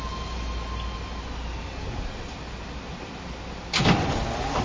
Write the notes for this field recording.
Delirious from an early morning flight, heading to the Ashby stop from the San Francisco airport.